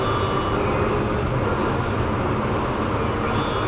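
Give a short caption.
Steady road and tyre noise heard from inside a car cruising at highway speed.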